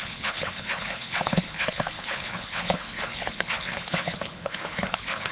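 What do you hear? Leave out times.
Popcorn kernels popping in hot oil in a large stainless kettle corn kettle.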